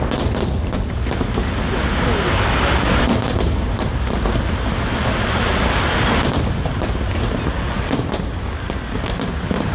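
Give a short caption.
Aerial fireworks going off.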